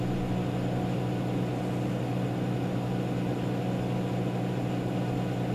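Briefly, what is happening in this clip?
Steady low hum over a faint hiss, unchanging throughout: the background hum of a classroom with a fan or mains-powered equipment running.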